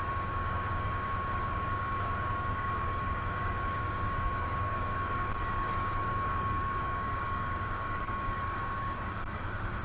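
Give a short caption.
GE CM20EMP (CC 206) diesel-electric locomotive's diesel engine running steadily, heard up close beside the engine compartment, a low rumble with a steady high whine over it.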